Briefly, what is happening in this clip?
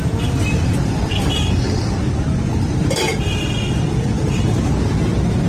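Steady low rumble of a busy street.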